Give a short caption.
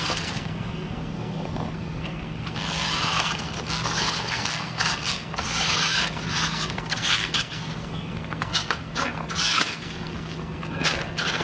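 Electric drive motors and gearbox of a Maisto RC rock crawler whining in stop-start bursts as it crawls over rocks.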